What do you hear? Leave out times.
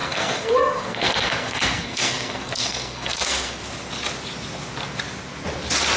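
Paper rustling and crackling as the pages of a printed instruction booklet are flipped and turned, in a string of quick, uneven swishes.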